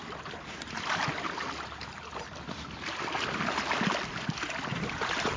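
Water splashing and churning close to the microphone as a hooked rainbow trout is played in the shallows, over the running river.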